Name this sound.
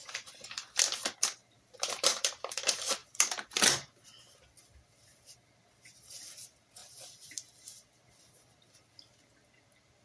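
tissue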